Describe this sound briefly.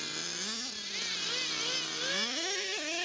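Radio-controlled monster truck's motor running at high revs as it drives across grass.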